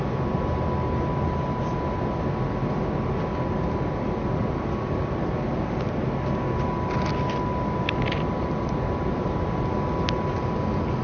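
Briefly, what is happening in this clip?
Steady outdoor background rumble, with a faint high steady tone and a few brief scrapes or rustles.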